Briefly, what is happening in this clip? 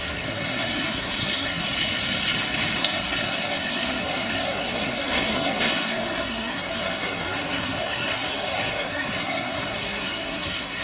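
Freight train of tank wagons rolling past and away: a steady drone of wheels on rail with several ringing tones over it, slowly fading. A few sharp clicks as the wheels run over the rail joints.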